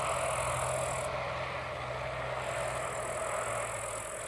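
Turboprop engine of a Zlin Z-137T Agro Turbo agricultural biplane running at full take-off power, steady and gradually fading as the plane climbs away.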